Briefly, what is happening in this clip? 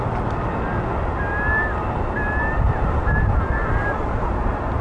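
Distant bird calls.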